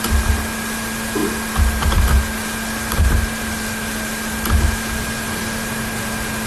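Computer keyboard and mouse clicking a few times, with dull knocks on the desk, over a steady electrical hum.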